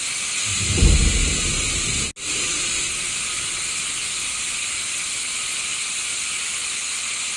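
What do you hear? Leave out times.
Television static hissing steadily.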